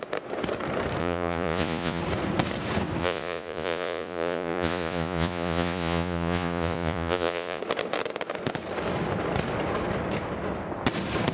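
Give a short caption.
Pirotecnia Caballer fireworks display: a dense, unbroken barrage of aerial shells and candles bursting overhead.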